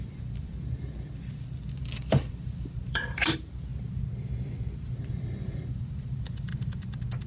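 Materials and tools being handled at a fly-tying bench: two sharp clicks, the second louder, a little after two and three seconds in, then a quick run of faint ticks near the end.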